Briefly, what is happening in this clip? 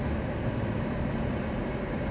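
Steady low road and engine noise heard inside a car creeping along in slow traffic.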